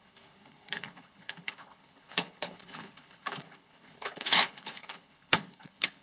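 Laptop keyboard being pressed down into its bay: a string of irregular plastic clicks and clacks as the keys and the keyboard edge are pushed into place, the loudest about four and a half seconds in.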